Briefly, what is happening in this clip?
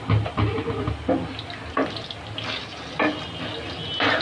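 A spatula stirring a thick vegetable curry in a steel kadai.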